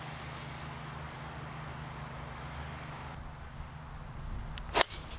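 Golf driver striking a ball off the tee: one sharp crack about four and a half seconds in, over a steady low hum.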